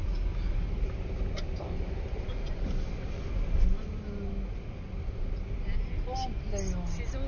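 Inside a moving Fiat Egea Cross 1.6 Multijet diesel, a steady low rumble of engine and road noise, with faint voices under it.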